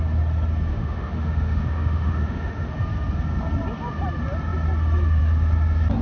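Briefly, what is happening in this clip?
City ambience.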